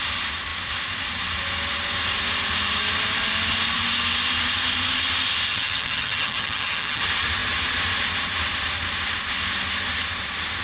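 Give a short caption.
Onboard sound of a motorcycle being ridden at road speed: steady wind rush over the mounted microphone, with the engine note underneath, its pitch rising and falling with the throttle.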